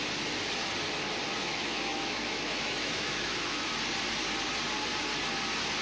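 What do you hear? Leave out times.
Machinery of a running wood pellet production line: loud, steady machine noise with several constant humming tones.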